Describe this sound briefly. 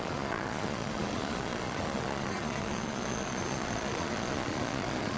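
Steady hum and rumble of a Taoyuan Airport MRT 1000-series commuter train standing at the station platform.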